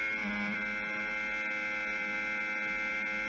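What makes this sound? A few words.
motorcycle engine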